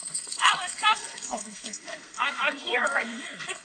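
Indistinct talk among a group of people a short way off, with a dog moving about close by.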